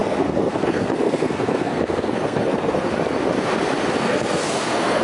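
Steady rushing noise aboard a moving river cruise boat, with the boat's running and water along the hull blended with wind on the microphone.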